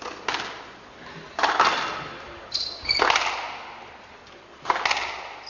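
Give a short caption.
Squash rally.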